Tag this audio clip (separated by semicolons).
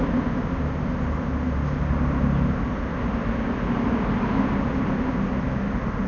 ambience; city; covid; curfew; downtown; field-recording; lockdown; quebec; quebec-city; soundscape